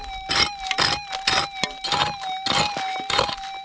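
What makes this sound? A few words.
pick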